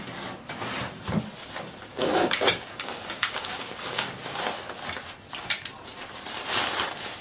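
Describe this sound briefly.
Plastic parts of a Revair hair dryer being handled and set down on a wooden desk: irregular knocks and clatter, with rubbing and rustling of its fabric cover and corrugated hose.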